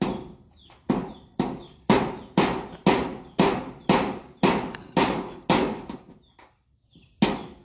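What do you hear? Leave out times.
Hammer driving nails into corrugated metal roofing sheets, fastening them down so the wind can't lift them.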